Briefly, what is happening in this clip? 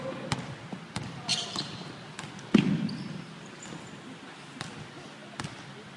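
Basketball bouncing on a hardwood gym floor during play.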